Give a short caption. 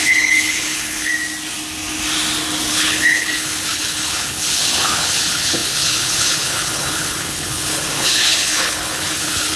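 CNC milling machine running in a metal workshop: a steady hiss over a constant hum.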